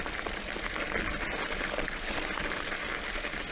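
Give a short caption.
Orbea Rallon enduro mountain bike riding down a dirt and grass singletrack: a steady heavy rumble of wind on the microphone under the crunch of tyres over earth and stones. Frequent small clicks and rattles come from the bike over bumps.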